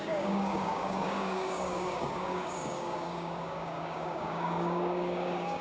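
Ford saloon car's engine running steadily as it drives through a corner on a race circuit.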